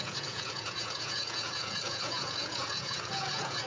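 Metal spoon stirring thin, wet cake batter in a stainless steel bowl: a continuous scraping against the bowl's sides and bottom.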